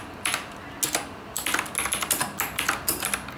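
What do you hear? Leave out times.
Fast typing on a Knewkey Rymek typewriter-style mechanical keyboard with round keycaps.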